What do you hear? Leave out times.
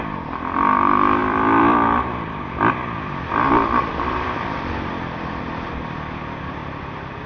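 Motocross bike engine revving up and down under hard throttle as it is ridden around a dirt track. There are two long spells of heavy throttle.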